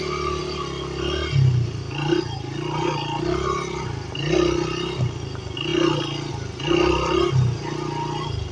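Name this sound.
dirt bike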